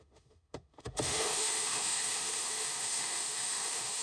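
A few light clicks, then about a second in a handheld power tool starts and runs steadily, spinning a socket on an extension to loosen a front seat's rail bolt.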